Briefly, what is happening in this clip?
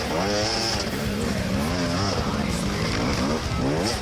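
Enduro dirt bike engine revving up and down repeatedly as the rider works it over rough forest ground.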